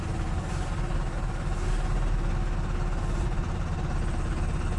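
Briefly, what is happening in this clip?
Four-cylinder diesel engine of an IHC 745 tractor running steadily, heard from inside the cab while the tractor is manoeuvred slowly.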